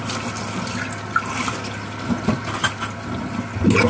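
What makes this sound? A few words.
water tap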